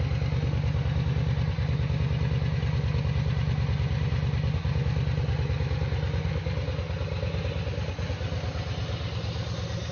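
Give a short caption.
Yamaha V Star 950's air-cooled V-twin engine idling steadily through its chrome exhaust, an even, low pulsing beat.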